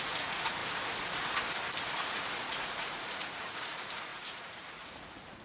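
Heavy rain falling through pine trees and palm fronds: an even hiss with many sharp drop hits, fading down over the last few seconds.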